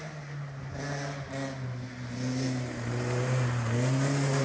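A race car's engine approaching under hard acceleration, revving with its note wavering up and down. It grows steadily louder as the car nears.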